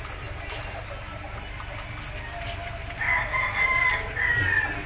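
A rooster crowing once, about three seconds in, a pitched call lasting about a second and a half that falls away at the end.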